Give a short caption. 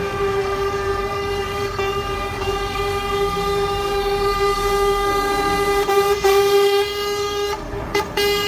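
Lorry air horns held in long steady blasts, several horn tones sounding together.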